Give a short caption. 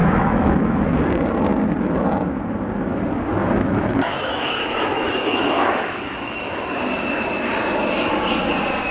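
F-35C Lightning II's single jet engine running hard through a display manoeuvre.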